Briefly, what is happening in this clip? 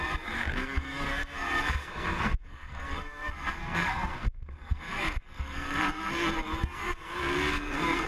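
Motocross dirt bike engine heard up close from the rider's own bike, its pitch climbing and dropping again and again as the throttle opens, shuts and the gears change. Wind rumble on the microphone and knocks from the bumps run under it.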